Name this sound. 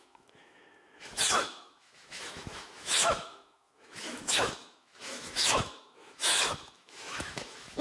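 breathing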